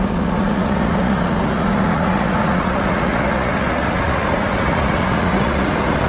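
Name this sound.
tractor engine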